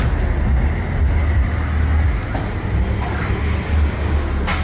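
Uneven low rumble of background noise, with a few faint clicks and knocks scattered through it.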